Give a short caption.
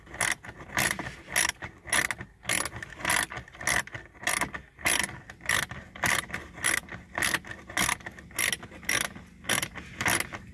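Hand ratchet and socket clicking as a bolt is driven back into a dashboard trim bracket.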